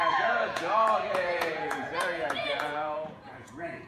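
Excited high-pitched calling from a handler cheering on a dog, mixed with a quick string of hand claps at about three to four a second that stops a little before the end.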